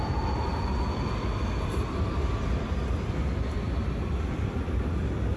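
Metro train pulling out of the station: a rising electric-motor whine over a steady rumble as it accelerates.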